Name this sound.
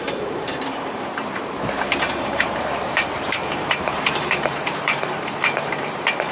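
lantern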